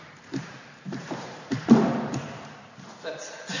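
Thuds of hands and feet striking a wooden dance floor in the bear-dance step of Hallingdal folk dance, about one every half second, with heavier footfalls from a second dancer running in; the loudest thud comes about two seconds in. A voice joins near the end.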